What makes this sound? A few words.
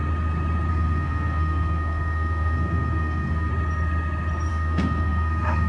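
garbage truck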